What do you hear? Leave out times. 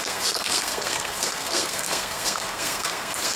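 A mother dog licking and nuzzling her newborn puppies on a blanket: scattered wet clicks and rustling, with a few faint puppy squeaks.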